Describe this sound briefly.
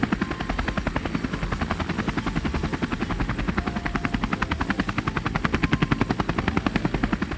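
Helicopter in flight, its rotor blades beating in a rapid, steady chop.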